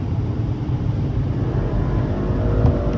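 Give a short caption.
Steady low rumble of street traffic.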